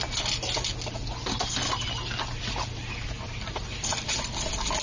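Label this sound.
dog eating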